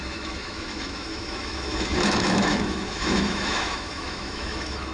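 Engine and running-gear noise heard inside the cabin of an off-road race car driving over dirt, a steady rumble with two loud rushing bursts about two and a half and three and a half seconds in.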